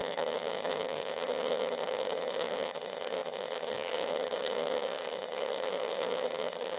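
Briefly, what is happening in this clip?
Steady rain falling, an even dense wash of drops that holds the same level throughout.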